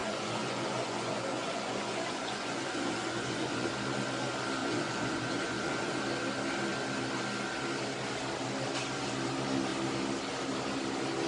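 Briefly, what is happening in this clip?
Steady electric hum with a hiss of moving water: aquarium pumps and filters running.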